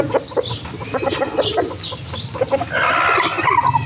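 Chickens clucking in short repeated calls, with a louder, harsher squawk lasting about a second around three seconds in.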